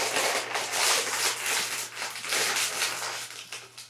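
Crinkly chip bag rustling and crackling in irregular bursts as it is opened, easing off near the end.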